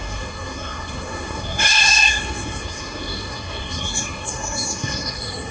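Asian small-clawed otter calling: one loud, high-pitched squeal of about half a second, about one and a half seconds in, followed by a run of short, high chirps.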